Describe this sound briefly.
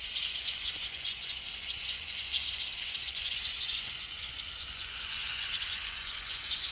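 Garden irrigation water spraying with a steady hiss that shifts in tone a couple of times.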